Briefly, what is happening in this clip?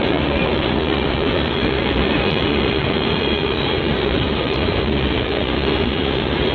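A CSX freight train's cars rolling past at speed: a steady noise of steel wheels running over the rails.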